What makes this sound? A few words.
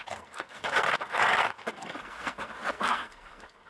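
power drill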